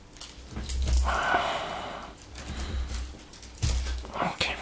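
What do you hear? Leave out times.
A kitchen knife cutting through burgers on their paper wrappers, with several dull thumps as the blade goes through to the table and paper wrappers crinkling in between.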